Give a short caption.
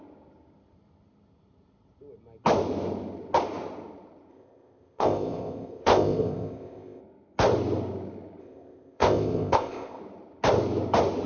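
Springfield Armory Saint Edge PDW, an AR-15-pattern pistol, firing .223 Remington in an indoor range: about two dozen single semi-automatic shots at an uneven pace, some in quick pairs. Each shot rings and echoes off the range walls.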